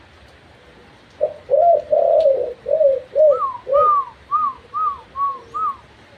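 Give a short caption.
Spotted dove cooing in bursts of about five quick coos.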